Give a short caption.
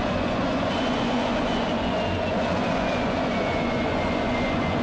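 F-16 fighter in flight heard from on board: a steady rush of jet engine and air noise with a thin high whine on top.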